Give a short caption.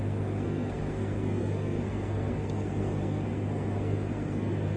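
Steady hum of running machinery.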